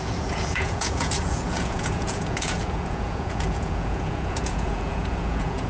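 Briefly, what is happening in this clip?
Front-loader garbage truck running at a distance, a steady low rumble.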